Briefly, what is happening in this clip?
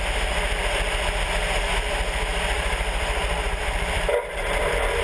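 Sonex light aircraft's Volkswagen-based engine running.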